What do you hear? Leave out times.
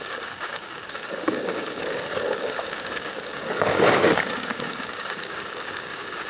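Underwater sound picked up by a camera while diving.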